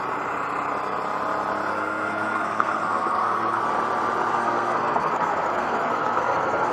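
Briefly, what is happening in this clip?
Motorcycle under way at road speed, heard from a camera mounted on the bike: steady wind rush over the engine's drone, the engine note slowly rising.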